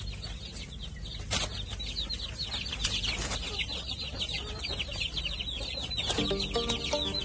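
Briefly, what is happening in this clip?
A flock of young chickens peeping continuously in quick, high, falling chirps while they peck at corn.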